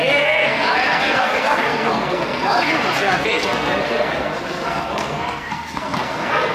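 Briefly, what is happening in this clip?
Indistinct chatter of many voices echoing in a large sports hall, with occasional thuds of balls hitting the floor.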